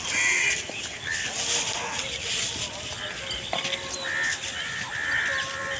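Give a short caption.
Birds calling outdoors: many short, scattered calls over a steady background.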